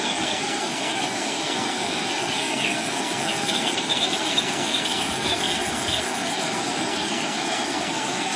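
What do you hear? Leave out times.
Steady outdoor background noise, an even hiss.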